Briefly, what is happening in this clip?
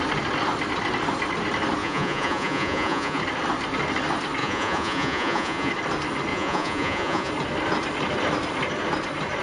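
Fully automatic welded wire mesh roll machine running: a steady, dense mechanical clatter with rapid fine clicks as it welds thin wire into mesh and winds it onto the roll.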